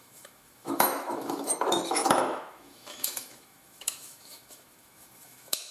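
Metal hand tools clinking and clattering: a ring spanner working a nut on a threaded steel rod and being handled on the bench. A burst of clatter with ringing metal about half a second in, then a few single clicks.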